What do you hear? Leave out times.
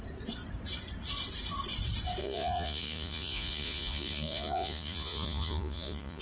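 Coloured pencil shading rapidly back and forth on paper.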